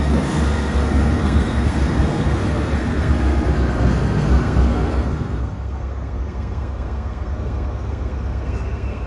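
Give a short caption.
Diesel passenger train running at the platform, loud with a steady low engine hum.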